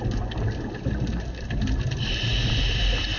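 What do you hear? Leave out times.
Underwater scuba breathing through a regulator.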